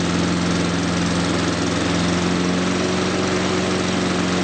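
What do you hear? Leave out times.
Honda Izy lawnmower's single-cylinder petrol engine running steadily as it warms up after starting.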